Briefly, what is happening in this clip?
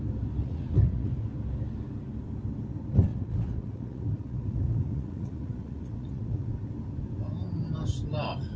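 Road and engine noise inside a moving car's cabin: a steady low rumble.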